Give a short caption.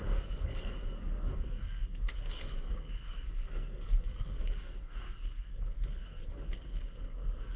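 Water lapping and sloshing against a stand-up paddleboard, with a steady low wind rumble on the microphone.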